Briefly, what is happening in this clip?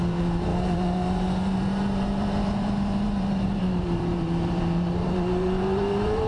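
Motorcycle engine running under changing throttle on a winding road, its pitch rising and falling through the bends.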